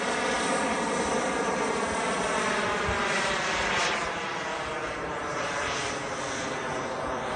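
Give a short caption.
Kingtech K102 model jet turbine of a radio-controlled Mirage 2000 running at flight power as the jet flies past.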